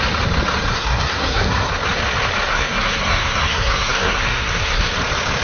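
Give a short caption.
Heavy multi-axle goods truck's diesel engine running as it drives past under load, with tyre and road noise.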